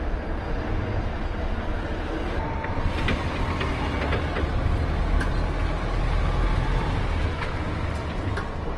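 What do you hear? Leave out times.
Volvo FH 460 truck's diesel engine running steadily, heard from inside the cab.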